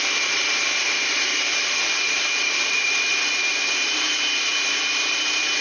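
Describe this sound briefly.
A few knocks and clicks.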